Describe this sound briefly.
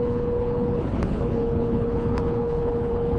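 Kawasaki ZX-10R's inline-four engine running hard at high revs at top speed.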